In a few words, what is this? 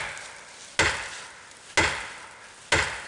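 axe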